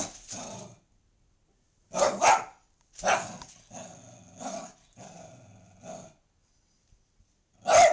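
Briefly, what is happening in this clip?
Small dog barking.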